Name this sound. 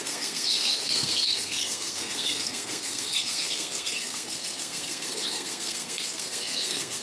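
sprinkler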